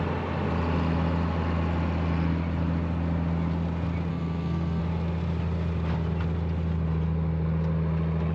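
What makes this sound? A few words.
tractor engine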